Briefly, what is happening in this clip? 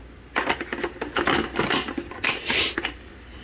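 Hard plastic pistol cases and their contents being handled: scattered clicks and knocks of plastic, with a few longer rustles.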